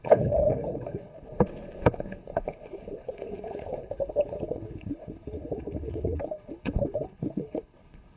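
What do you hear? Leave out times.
Underwater sound of stones and gravel in a stream bed being handled by a gloved hand: scattered sharp clicks and knocks.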